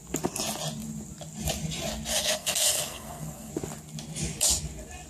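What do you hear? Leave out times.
Cat batting a small furry toy mouse on a hardwood floor: scattered light taps, scrapes and rustles.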